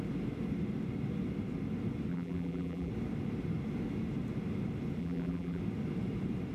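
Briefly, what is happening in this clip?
Steady cabin noise of a Boeing 737-800 in flight on approach: a low rumble of airflow and its CFM56 turbofan engines, with a faint steady high whine.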